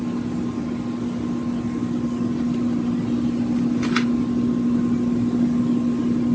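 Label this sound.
machine hum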